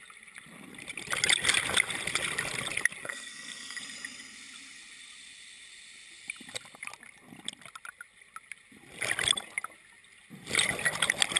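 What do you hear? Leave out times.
Scuba regulator breathing underwater.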